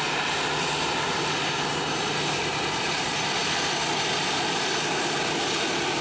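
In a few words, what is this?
jet engine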